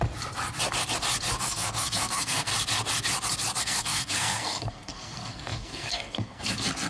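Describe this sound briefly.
Hands scrubbing coarse salt over a whole fish's scaly skin.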